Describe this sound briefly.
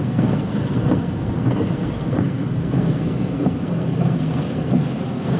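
Heavy rain pelting a moving car's windshield and roof, heard from inside the cabin over the steady low hum of the engine and tyres on a wet road, with scattered sharp ticks of drops striking.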